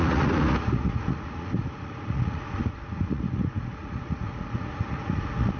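Truck-mounted crane's engine running, with wind buffeting the microphone. A little under half a second in, the sound drops suddenly to a quieter, gusty rumble.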